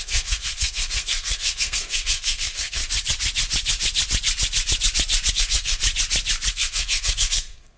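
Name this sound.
hands rubbing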